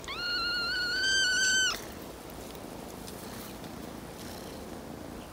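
A kitten's single drawn-out meow, about a second and a half long, rising at the start, then holding steady before it breaks off.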